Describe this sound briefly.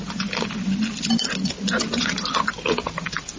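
Close-miked eating of braised crucian carp: chewing, lip-smacking and sucking the flesh off the fish, with many small wet clicks and a few louder sucking slurps.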